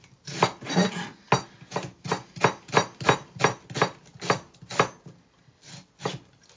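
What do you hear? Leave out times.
Chef's knife slicing an onion thin on a cutting board.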